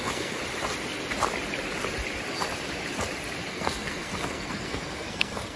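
A creek running steadily, an even rushing of flowing water, with a few faint steps on dry leaf litter.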